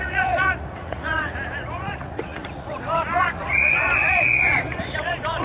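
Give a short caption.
Rugby players shouting and calling to each other on the pitch.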